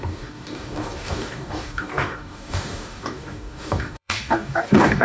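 Puppies wrestling on a shaggy rug: faint rustling and scuffling with scattered light knocks, over a faint steady hum. Near the end the sound cuts out briefly and a sudden, much louder burst of noise follows.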